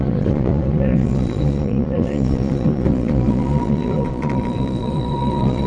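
760 mm narrow-gauge train running on curving track, its wheels squealing against the rails in thin steady tones over the low rumble of the running train. A second, higher squeal joins a little past halfway.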